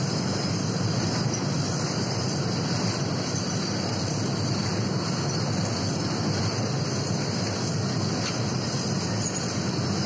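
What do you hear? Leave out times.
Diesel-hauled freight train of tank wagons passing close by, its wheels running on the rails.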